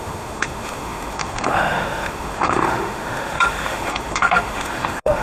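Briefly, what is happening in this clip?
Wooden spatula scraping and tapping in a small cast iron frying pan as an egg fries.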